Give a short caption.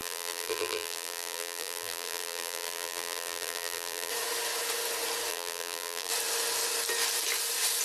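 Diced chicken breast sizzling and frying in an enamelled cast-iron pot, stirred and scraped with a wooden spoon, with a faint steady hum under the sizzle.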